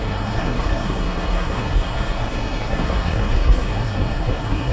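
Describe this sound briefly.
Car driving on a paved road: steady road rumble with a humming tone from the drivetrain that holds.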